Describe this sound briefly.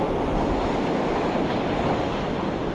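Steady wind noise buffeting the microphone, mixed with breaking surf on an open beach.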